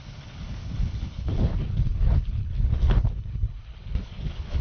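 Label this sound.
wind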